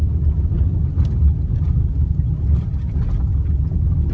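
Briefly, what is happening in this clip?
Steady low rumble of a car driving on a dirt road, heard from inside the cabin, with scattered light ticks.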